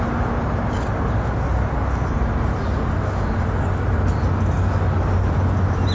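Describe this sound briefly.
Steady low rumble of outdoor background noise, with a few faint, short bird chirps high above it.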